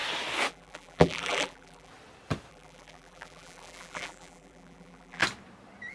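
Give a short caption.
A house door on a porch being opened and shut: a string of sharp clicks and knocks with short rushes of noise.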